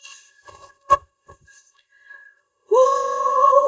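A woman's voice calls out a long, loud "woo" about three seconds in, held steady and then gliding down in pitch. Before it there are only faint rustles and a few soft knocks as the picture book is handled and lowered.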